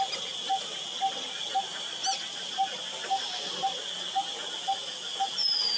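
Forest ambience: an animal call of one short note, repeated evenly about twice a second, over a steady high insect drone, with a brief falling whistle near the end.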